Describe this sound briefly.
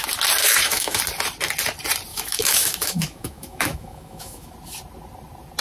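Foil wrapper of a Pokémon trading card booster pack crinkling as it is torn open and the cards are pulled out.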